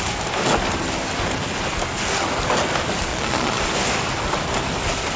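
Fast mountain river water rushing past a wooden raft, with steady wind noise on the microphone.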